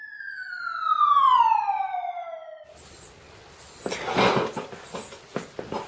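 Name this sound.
siren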